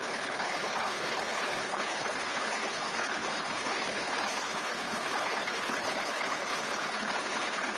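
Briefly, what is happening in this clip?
Vintage Zetor tractor's diesel engine running at idle just after a cold start, smoking heavily.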